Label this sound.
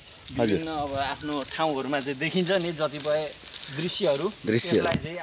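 insects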